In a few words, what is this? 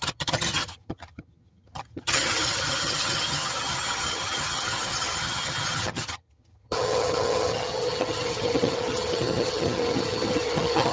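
drill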